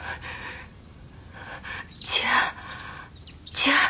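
A woman's breathy, tearful voice: faint breaths, a sharp gasp a little over two seconds in, then a whispered, choked "jie" (sister) at the very end.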